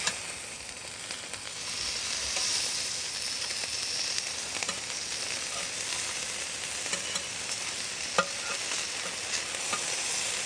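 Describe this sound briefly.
Slices of 1++ grade Korean hanwoo beef sizzling steadily as they are laid on a hot grill grate, with a few light clicks of steel tongs.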